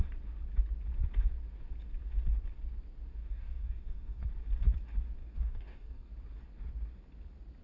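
Wind buffeting a helmet camera's microphone and the rattle and knocks of a mountain bike running fast down a rough dirt trail. It dies down over the last couple of seconds as the bike slows to a stop.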